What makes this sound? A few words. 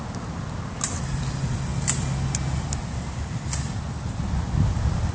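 handling noise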